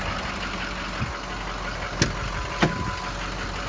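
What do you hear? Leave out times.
An engine idling steadily in the background.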